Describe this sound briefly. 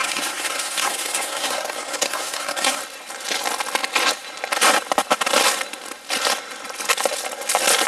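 Footsteps crunching on packed snow, an uneven run of crisp crunches.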